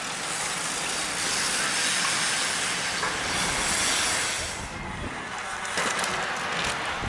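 A peloton of road racing bicycles passing close by: a steady rush of tyres on tarmac and wind, with faint clicks in the last second or so.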